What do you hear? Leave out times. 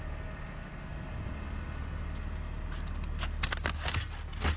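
Street ambience with a steady low rumble of traffic.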